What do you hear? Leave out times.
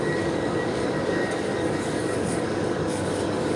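A steady mechanical drone with a constant hum, as of a machine or large fan running, with a few faint rustles of jute gunny sacks being turned over.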